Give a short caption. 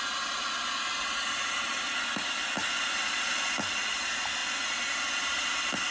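Static hiss from the loudspeaker of a Rycom VLF tube radio receiver, growing steadily louder, with scattered sharp clicks.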